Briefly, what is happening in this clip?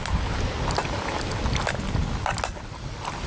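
A spoon stirring pasta, mince and tomato sauce in a metal camping pot, with irregular sharp clicks and knocks of the spoon against the pot.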